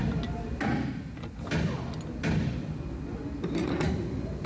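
Loose metal parts of a Nissan Sunny engine being taken out and set down during a teardown, with sharp clanks and knocks about once a second.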